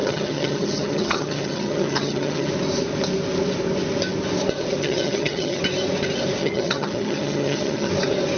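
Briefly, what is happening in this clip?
Egg fried rice with shrimp sizzling in a steel wok while a metal ladle stirs and scrapes it, with scattered clinks of the ladle against the wok. A steady low drone runs underneath.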